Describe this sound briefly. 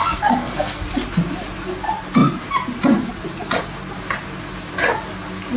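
Bearded collie puppies whimpering and squeaking.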